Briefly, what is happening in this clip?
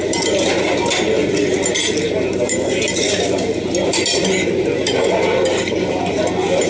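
Cutlery clinking against dishes in scattered sharp taps as someone eats, over a steady murmur of restaurant chatter.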